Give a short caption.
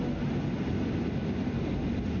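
Steady cabin noise of a Boeing 737-800 during takeoff: a loud, even rumble of its CFM56 turbofan engines and airflow, with a low hum whose pitch shifts slightly.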